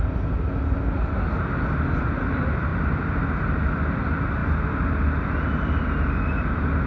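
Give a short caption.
Running noise of a passenger train heard from inside the carriage: a steady low rumble of the wheels on the rails.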